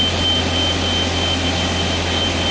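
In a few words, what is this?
transporter engine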